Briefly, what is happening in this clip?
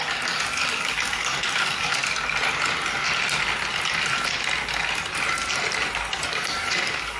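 Wooden marble machine with a stair lift mechanism running: a dense, steady clatter of clicking wooden parts and balls rolling along the wooden tracks.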